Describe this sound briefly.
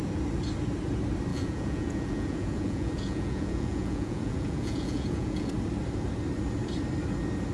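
Steady cabin noise inside an Airbus A320-214 with CFM56 engines: a deep, even rumble of engines and airflow.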